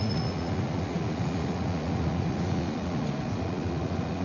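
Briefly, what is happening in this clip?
Inside an MTR M-Train car: steady running noise as the train slows into a station.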